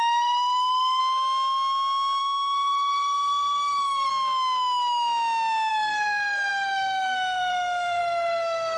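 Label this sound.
siren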